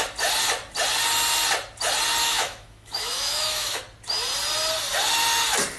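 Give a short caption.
Handheld cordless drill triggered in a long run of short bursts. Each burst is a motor whine that spins up and winds down, used as robot movement noises.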